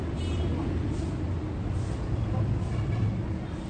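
Busy street-market background: a steady low engine rumble from nearby vehicles, with faint voices in the crowd.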